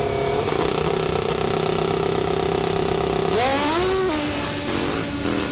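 Dirt drag-racing motorcycle engine holding a steady high idle on the start line. About three and a half seconds in it revs up sharply as the bike launches, its pitch rising fast, then settling to a lower, fading note as it pulls away.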